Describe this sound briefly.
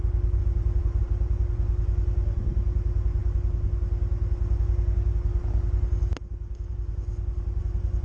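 Side-by-side UTV engine running as it is driven, a steady low drone.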